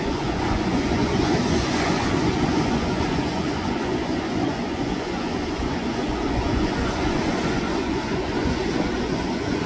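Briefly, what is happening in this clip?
Sea waves surging against shoreline rocks.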